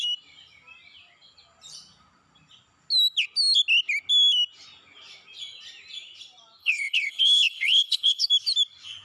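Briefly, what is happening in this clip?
Male oriental magpie-robin (kacer) singing.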